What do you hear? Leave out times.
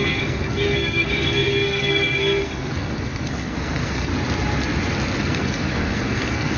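Heavy rain pouring steadily onto a road, with vehicle tyres hissing past on the wet surface.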